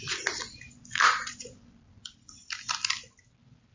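Short crackles and crunches from handling an opened Kinder Joy plastic cup and its crispy wafer balls in cream, with the loudest a single sharp crunch about a second in and a few small clicks near the end.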